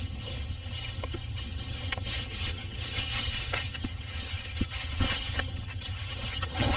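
Soft rustling of a wool hiking sock being pulled onto a bare foot and of clothing moving, with scattered light clicks and a louder rustle about six and a half seconds in.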